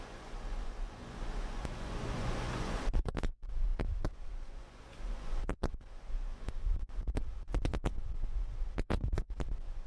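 Scratchy rubbing for about three and a half seconds, then scattered sharp clicks and knocks, the sound of metal engine parts and tools being handled on a workbench. A shop fan hums steadily underneath.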